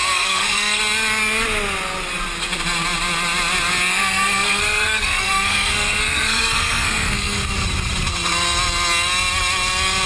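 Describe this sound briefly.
KZ2 shifter kart's 125 cc two-stroke engine at racing speed, its pitch climbing in repeated sweeps and dropping back as it goes through the gears and slows for corners.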